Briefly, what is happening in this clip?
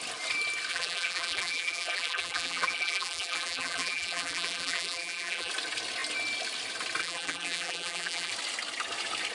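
A Waveforce 14 kg top-loading washing machine filling.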